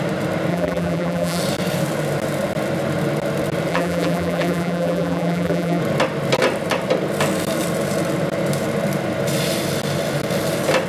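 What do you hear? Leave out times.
A metal spoon clicks and scrapes against an appe (paniyaram) pan as the paddu are turned, with several short bursts of sizzle. A steady low mechanical hum runs underneath.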